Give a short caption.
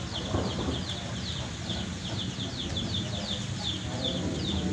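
Thunder rumble dying away in the first moment, leaving a steady faint low rumble.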